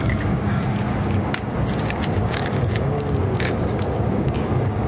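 Plastic capsule-toy shells and cellophane wrappers clicking and crinkling as they are opened and handled, with short scattered clicks over a steady low rumble.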